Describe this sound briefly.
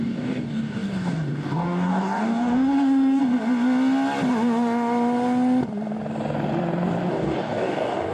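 Rally cars racing past one after another, among them a Mini John Cooper Works S2000 and a Ford Fiesta RRC. Each engine's pitch climbs and drops repeatedly through gear changes and lifts.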